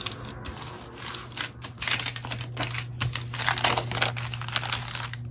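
Coffee-dyed paper sheets rustling and crinkling as they are folded and smoothed by hand, in irregular soft crackles.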